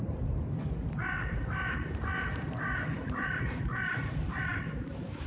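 A crow cawing seven times in a quick, even series, about two caws a second, over a steady low background rumble.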